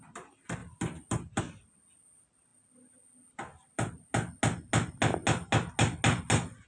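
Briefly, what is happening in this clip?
Hammer driving nails into wood: a few blows, a short pause.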